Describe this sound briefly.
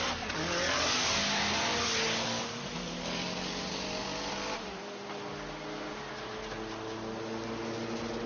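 Street-racing cars accelerating hard from a standing start.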